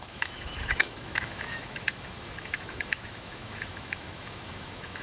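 Light, irregular clicks and taps of a metal brush cutter blade and its mounting parts being handled and fitted onto the attachment's gear head, about a dozen in all.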